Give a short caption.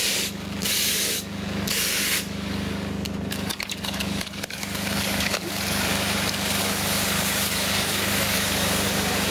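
Fireworks frontpiece firing.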